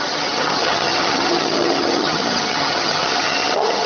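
Steady noise of sawmill machinery running, with a few short knocks of timber being handled: one at the start, a lighter one just under a second in, and a ringing one near the end.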